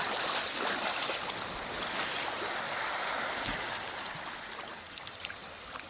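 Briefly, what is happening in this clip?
Shallow sea water washing and lapping at the shore as someone wades in, a steady hiss of water.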